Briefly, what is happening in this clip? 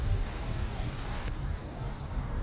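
Strong wind buffeting the microphone: a loud, steady low rumble, with the wash of choppy water beneath it.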